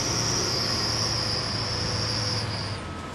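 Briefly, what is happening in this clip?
Heavy diesel engines of a SHANTUI crawler bulldozer and dump trucks running steadily.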